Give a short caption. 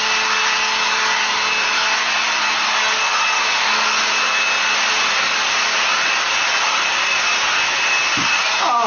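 Handheld hair dryer blowing steadily, pushing air across wet acrylic paint on a canvas.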